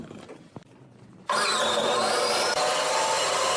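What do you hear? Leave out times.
A few scattered knocks and taps.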